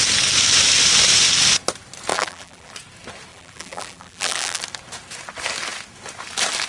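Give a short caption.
Brush fire burning close by: a loud, steady hiss with crackling.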